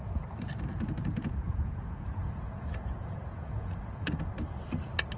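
A few faint, scattered clicks and taps from hands working at the engine block while an O-ring is fitted, over a low steady rumble.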